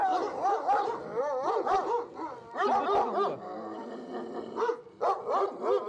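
Dog whining and yelping in a rapid run of wavering cries that rise and fall in pitch, with a short lull about three and a half seconds in.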